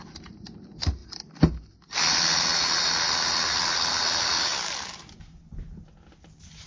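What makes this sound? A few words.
cordless ratchet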